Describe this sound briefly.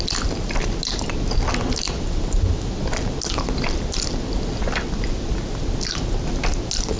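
Close-miked chewing of a soft, cheesy rice casserole with melted mozzarella: many wet, sticky mouth clicks and smacks, a few of them sharper and louder than the rest.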